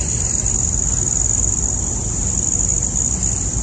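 Field insects trilling in one steady, high-pitched chorus, with a faint low rumble underneath.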